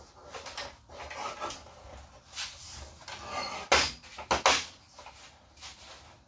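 A plastic folding table with a metal frame being handled and turned against a tent pole. Scattered knocks and clunks, the loudest a pair of sharp clunks about three and a half to four seconds in.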